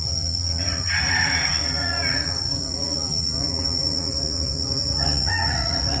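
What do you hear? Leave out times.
A rooster crowing, drawn out and wavering, over the steady high drone of insects.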